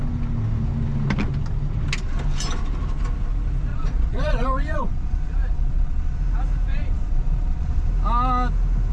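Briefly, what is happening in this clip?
Engine of a snow-plow machine running steadily, with a continuous low drone.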